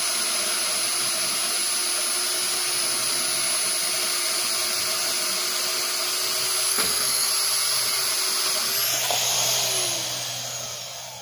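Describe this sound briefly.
WEN 94396 10-amp handheld portable band saw cutting through square metal tubing. After a few light clicks.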